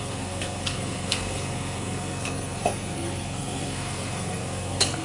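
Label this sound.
spoon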